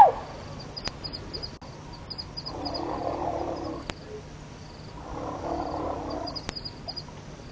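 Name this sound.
wild animal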